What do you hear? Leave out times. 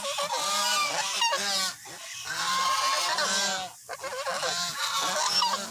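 A flock of white domestic geese honking loudly and almost continuously, many calls overlapping.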